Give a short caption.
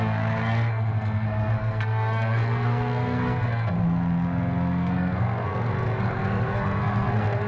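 Race car engine heard loud from inside the cabin, held at high revs.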